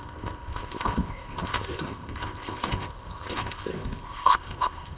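Lake water slapping against the hull of a bass boat, over a steady low rumble, with scattered knocks from handling in the boat. A few short, high cries come near the end.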